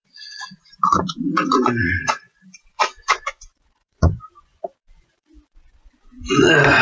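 Egg-shaped dwarf figures and small toys being picked up and set down on a wooden table, with scattered light clicks and rustles. About six and a half seconds in comes one short, loud, throaty vocal sound.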